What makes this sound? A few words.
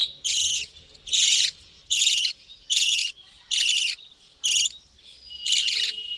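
budgerigar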